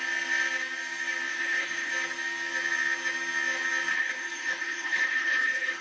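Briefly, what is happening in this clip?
Trim router spindle on a LEAD CNC 1010 running at high speed and carving into a wooden sign board: a steady high whine over the noise of the bit cutting wood.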